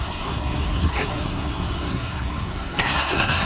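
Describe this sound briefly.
Low, steady wind rumble on the microphone outdoors.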